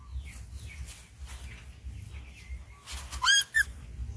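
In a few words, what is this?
bird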